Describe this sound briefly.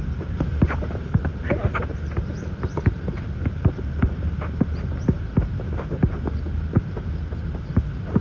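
Basketball being dribbled on an outdoor asphalt court.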